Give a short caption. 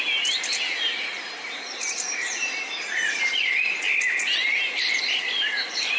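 A dense chorus of small birds chirping and twittering over a steady hiss of outdoor ambience.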